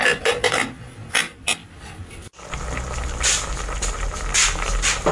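Metal clanks and knocks of an aluminium pressure cooker's lid being unlocked and lifted off. Then a steady hiss from the open pot of pressure-cooked beef on the gas stove.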